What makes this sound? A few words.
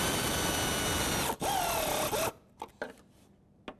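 power tool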